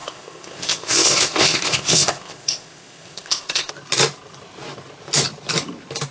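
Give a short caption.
Small hard objects being rummaged through and handled: irregular clusters of clicks and clatter, some coming in quick runs like typing, with short pauses between them.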